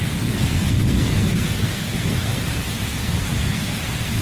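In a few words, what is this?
thunderstorm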